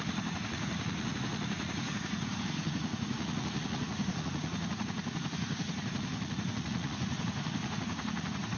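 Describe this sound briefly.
Boeing CH-47 Chinook on the ground with its twin turboshaft engines and tandem rotors running steadily: a deep, even rumble with a thin high turbine whine above it.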